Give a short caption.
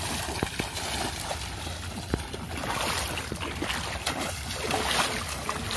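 Wind blowing on the microphone, with water splashing and sloshing as legs wade through shallow water.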